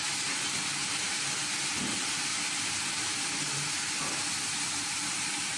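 Automatic screen rinsing machine spraying water onto a screen-printing screen inside its cabinet: a steady hiss of water jets.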